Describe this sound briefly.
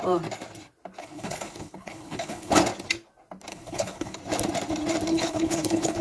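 Domestic sewing machine with a button-sewing foot stitching zigzag in place through a button's holes, run slowly on the foot pedal: rapid needle ticks in short runs, a brief pause.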